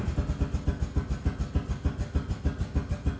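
Air-driven hydraulic pump of a pneumatic drum tipper running as the clamp arms are released, with a rapid, even pulsing and a sharper burst right at the start.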